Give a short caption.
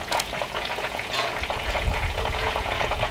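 Chicken wings deep-frying in peanut oil in cast-iron Dutch ovens: a steady crackling sizzle full of small pops.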